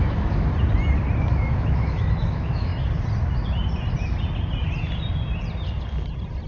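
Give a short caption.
Steady low rumble of wind on the microphone.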